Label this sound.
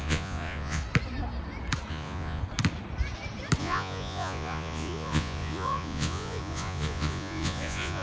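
knocks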